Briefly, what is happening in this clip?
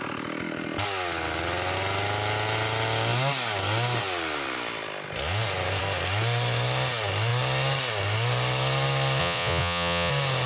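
Small chainsaw running slower.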